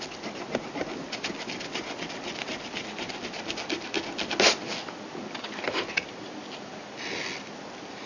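Close-up chewing of a salami pizza slice: quick wet mouth clicks and crackles in rapid succession, with one louder click about four and a half seconds in and a short breathy hiss near the end.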